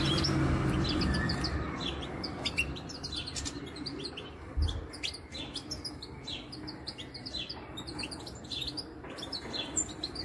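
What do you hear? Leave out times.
Small cage birds chirping.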